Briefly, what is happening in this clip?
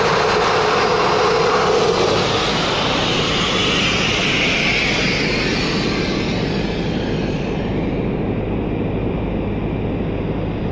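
Sandblast nozzle stripping paint off stone: a loud, steady rush of compressed air and grit.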